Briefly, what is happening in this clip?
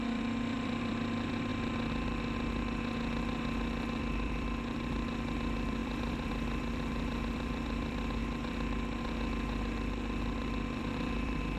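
Radio-controlled model aircraft's engine heard close up from a camera mounted on the model, running steadily through the takeoff and flight.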